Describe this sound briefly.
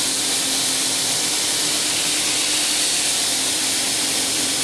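Belt grinder with a 240-grit belt running steadily: a loud, even hiss over a faint motor hum.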